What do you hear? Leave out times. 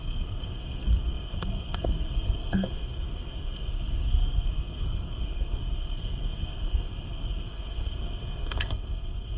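Scattered light clicks and rubs from an audiometer earphone being handled and seated on an artificial-ear coupler.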